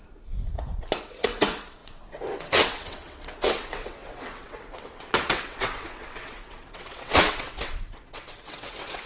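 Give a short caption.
Protective plastic film being peeled off a 3D printer's bed: a run of sharp crackles and rips.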